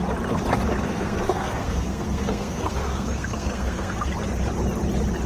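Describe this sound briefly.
Water lapping and swirling in the wash of a small aluminium boat as it turns and passes close by under an electric trolling motor, over a steady low hum.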